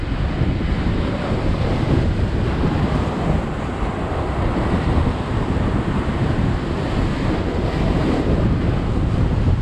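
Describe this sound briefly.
Wind buffeting the microphone, with sea waves washing against the rocky shore below; a steady, loud rushing noise.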